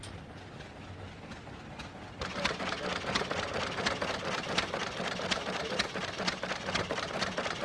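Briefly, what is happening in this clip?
Old hit-and-miss stationary engine running: a fast clatter of clicks and knocks with sharper firing bangs at irregular intervals.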